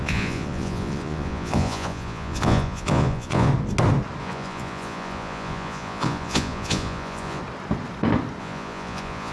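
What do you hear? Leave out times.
Metal hand tools clinking and knocking against metal in irregular sharp strikes.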